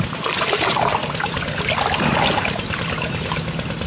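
Shallow water splashing and trickling around a split-bamboo plunge basket as it is worked in the water by hand, with many small irregular splashes.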